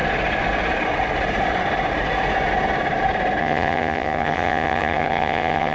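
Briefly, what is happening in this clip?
Fishing boat's diesel engine running steadily: an even drone with a constant tone on top.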